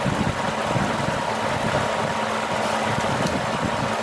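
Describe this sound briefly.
Steady mechanical hum of a running motor.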